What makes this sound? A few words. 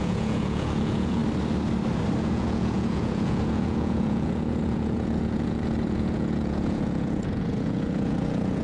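kart engine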